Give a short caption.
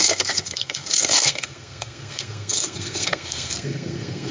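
Chunky plastic toy gears and rods being handled and fitted onto a plastic gearbox frame.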